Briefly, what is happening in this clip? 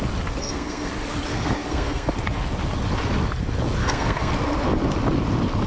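Heavy wind buffeting on the microphone while riding a mountain bike down a trail, a steady rumble with scattered short rattles and knocks from the bike and tyres on the rough ground.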